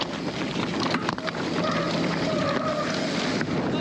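Wind rushing over the microphone and the rattle of a mountain bike descending a rocky trail at speed, with a few sharp knocks just over a second in. A steady whine comes and goes in short stretches.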